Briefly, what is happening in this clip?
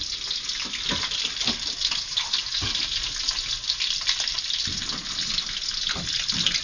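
Food frying in hot oil.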